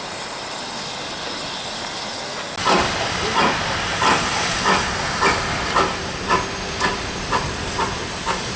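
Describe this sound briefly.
Steam locomotive starting away.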